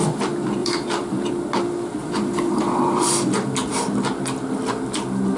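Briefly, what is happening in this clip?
Chopsticks clicking against a rice bowl while rice is scooped into the mouth and chewed close to the microphone: a quick, irregular run of small clicks and mouth noises over a steady low hum.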